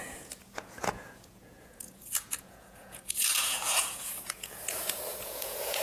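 Short clicks, scrapes and snips of hand work with tools and small hardware, with the sharpest noises about halfway through and again near the end.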